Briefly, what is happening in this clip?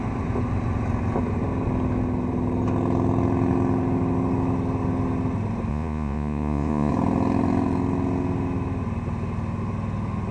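Touring motorcycle's engine heard from the rider's seat, its pitch rising and falling several times as the bike accelerates and eases off through a series of bends.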